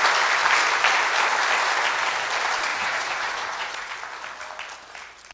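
Church congregation applauding: dense clapping that gradually dies away over the last few seconds, then stops abruptly.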